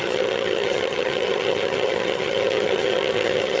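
Electric stand mixer running steadily at a low speed, beating butter, sugar and eggs in its steel bowl; a steady motor hum.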